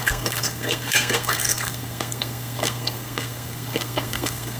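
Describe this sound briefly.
Close-up chewing of a mouthful of spicy green papaya salad and fried fish, with irregular crunchy clicks and crackles. A steady low hum runs underneath.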